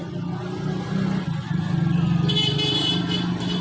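Road traffic outside: a vehicle engine runs steadily, and a high horn sounds from just past halfway for over a second.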